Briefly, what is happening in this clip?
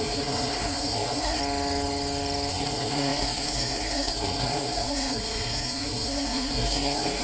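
Powered hang glider's motor droning overhead, its pitch shifting slightly as it circles, with crickets chirping steadily.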